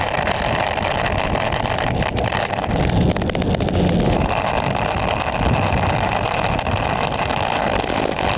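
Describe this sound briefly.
Longboard wheels rolling over road asphalt, a loud steady rumble close to the board with small clicks from cracks and grit in the surface.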